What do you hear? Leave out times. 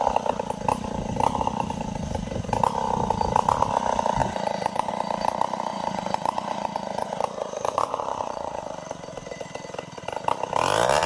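Chainsaw cutting into a large tree trunk in a bore cut.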